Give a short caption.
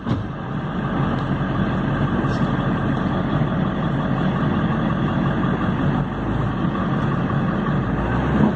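Truck engine running steadily, heard from inside its cab.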